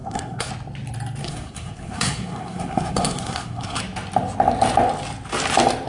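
Metal chain strap of a wooden box clutch clinking and rattling in short, scattered clinks as it is pulled out of the box and laid across a wooden table.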